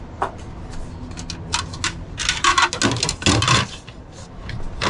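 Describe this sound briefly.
Kitchen clatter of bowls and utensils during noodle-soup preparation.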